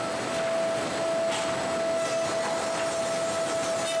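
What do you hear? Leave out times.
Northtech high-speed planer and its outfeed line running.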